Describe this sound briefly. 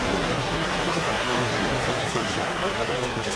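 Steady, even water-like rushing noise used as a masking bed, with faint sped-up spoken affirmations layered beneath it.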